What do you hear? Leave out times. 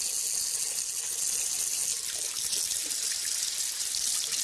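Steady, unbroken rush of running water.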